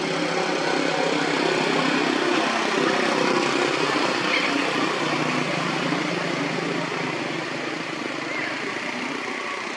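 A distant engine drone that swells to its loudest about three seconds in, then slowly fades.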